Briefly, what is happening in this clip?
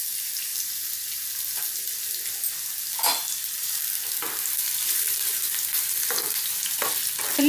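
Chopped onions sizzling in hot oil in a non-stick pan, a steady high hiss.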